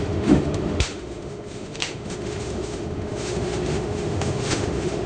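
Metallic foil gift wrap crinkling and tearing as it is pulled off a hardcover diary, with several sharp crackles, over a steady low background hum.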